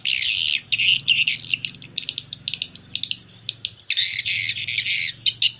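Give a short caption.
Recorded swiftlet lure call played through the square tweeters of a Piro MW-88 swiftlet-house amplifier: dense trains of rapid, high twittering chirps in bursts with short pauses. The call is unhurried and very clear.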